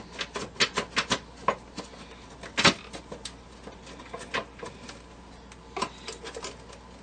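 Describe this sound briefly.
Irregular metallic clinks and clicks as hand tools and the metal chassis and hardware of a Zenith B600 Trans-Oceanic radio are handled while it is being worked free of its cabinet.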